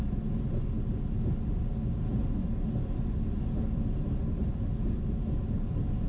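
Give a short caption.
Steady road noise of a vehicle driving at highway speed, heard from a dash cam inside the cabin: a constant low rumble of tyres and engine with a faint steady hum.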